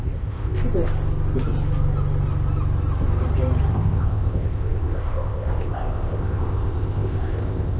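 Low, steady rumble of road traffic coming in through an open shop door, growing louder about halfway in, with faint voices murmuring in the background.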